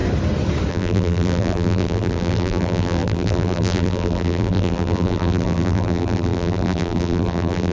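Wire shopping trolley being pushed along a supermarket aisle: a steady low rumble from its rolling wheels.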